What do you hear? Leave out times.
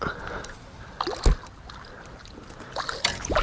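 Water splashing and sloshing around a plastic kayak in a few short bursts while a hooked fish is played on a spinning rod.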